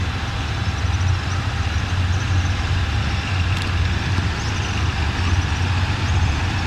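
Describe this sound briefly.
Diesel locomotive's engine running with a steady low hum as it hauls a passenger train slowly past, growing louder as it draws near.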